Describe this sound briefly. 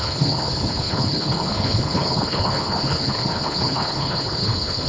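Insects chorusing outdoors: a steady, high-pitched shrill that does not let up, with faint short ticks here and there.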